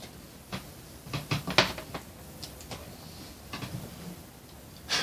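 Scattered light clicks and taps from a wire and a soldering iron being handled at a plastic terminal block, with a cluster of them a second or two in and a slightly louder one near the end.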